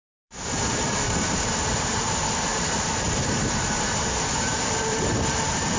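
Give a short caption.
Steady industrial machinery din.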